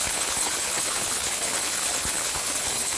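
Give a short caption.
Laser engraver burning through the powder coat on a metal manifold: a steady rushing hiss with fine crackling and a thin high whine.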